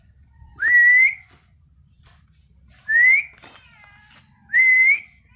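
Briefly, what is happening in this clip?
A person whistling to call cats.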